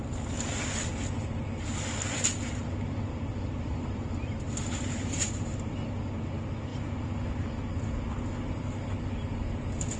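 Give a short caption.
A motor vehicle's engine running at a steady low drone.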